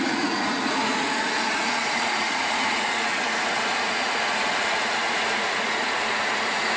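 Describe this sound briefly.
K170 model turbine jet engine running steadily at idle, a high-pitched whine over a loud, even rush of exhaust.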